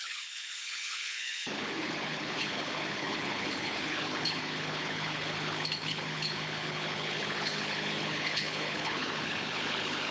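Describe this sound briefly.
Wood-Mizer portable band sawmill running, its blade sawing through a poplar log over the steady hum of its engine.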